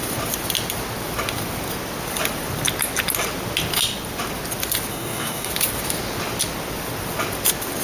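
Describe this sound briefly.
Hard 3D-printed plastic puzzle-box parts being handled and fitted together: irregular clicks and taps as the plates are turned and set against each other, with a few louder knocks.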